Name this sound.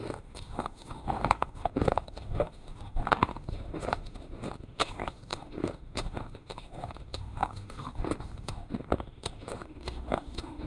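clay eating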